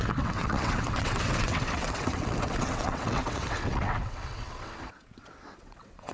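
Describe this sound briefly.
Mountain bike descending a loose, rocky trail at speed, heard from a helmet camera: a steady rush of wind over the microphone with tyres rolling over stones and the bike clattering and knocking.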